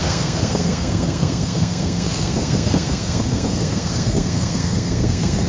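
A motorboat's engine drones steadily under the rush and splash of its wash along the hull, with wind buffeting the microphone.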